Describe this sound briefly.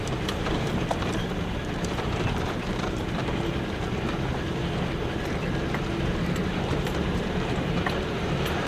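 Four-wheel-drive truck's engine running steadily as it drives a rough dirt track, heard from inside the cab, with scattered knocks and rattles over the bumps.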